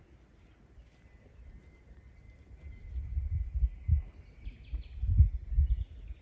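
Wind buffeting the microphone in an open field, in deep irregular gusts that grow stronger from about two and a half seconds in. A faint thin high tone sounds in the background in the first part.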